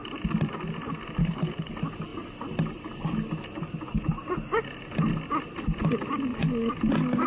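Newborn puppies whimpering and squeaking in short, wavering cries, mixed with irregular soft knocks and rustling as they crawl over the grass. A faint steady background hum runs underneath.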